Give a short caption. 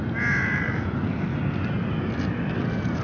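A crow cawing: three harsh caws in quick succession.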